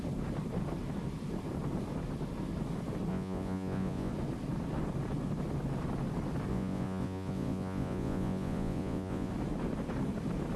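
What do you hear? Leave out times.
Steady rush of wind buffeting the microphone on a motorboat running underway, with the boat's engine and water noise blended into it.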